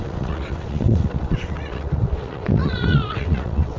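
A child's high-pitched squeal, about half a second long with a wavering, slightly falling pitch, about three seconds in, over irregular low rumbling on the microphone.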